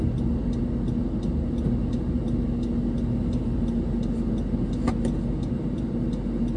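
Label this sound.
car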